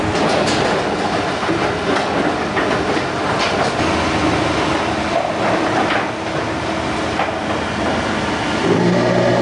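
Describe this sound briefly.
Calf-barn ambience: a steady mechanical hum and rumble with scattered metallic clanks and knocks.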